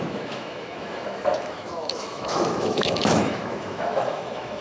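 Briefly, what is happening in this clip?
Bowling alley hall noise with faint background chatter.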